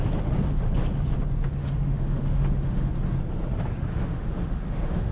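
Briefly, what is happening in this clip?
Pickup truck engine droning steadily at low speed, heard from inside the cab, with scattered small rattles and clicks.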